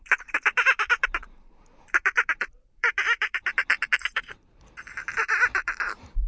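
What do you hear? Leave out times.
Dolphins chittering in bursts of rapid clicking pulses.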